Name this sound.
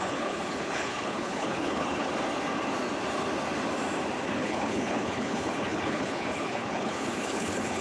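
freight train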